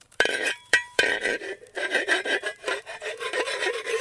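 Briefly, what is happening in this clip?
A metal spatula scrapes and stirs in a steel wok of hot oil.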